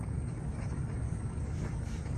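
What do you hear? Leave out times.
Car interior noise while driving: a steady low rumble of engine and tyres.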